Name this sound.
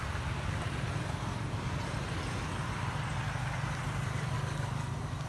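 ambient rumble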